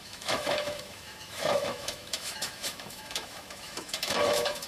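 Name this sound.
battery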